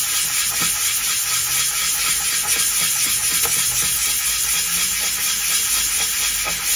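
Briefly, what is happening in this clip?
A model lifeboat being hand wet-sanded in circles on an 800-grit abrasive disc: a steady scratchy rubbing of the hull on the wet paper.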